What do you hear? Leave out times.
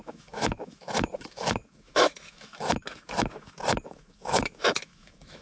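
Kitchen knife slicing a raw carrot into rounds on a plastic cutting board.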